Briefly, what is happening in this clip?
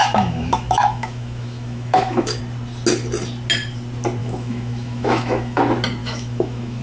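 A metal fork clinks and scrapes against a bowl as canned corned beef is mashed and mixed, in sharp irregular clicks.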